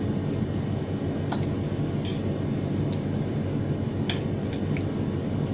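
A metal fork clinking lightly against a ceramic plate while twirling noodles: a few short, sharp clicks spread over several seconds, the sharpest about three and a half seconds in, over a steady low hum.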